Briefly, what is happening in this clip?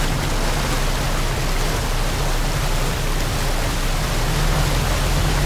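Passenger ferry's engines droning steadily under the rush of its wake and wind on the microphone.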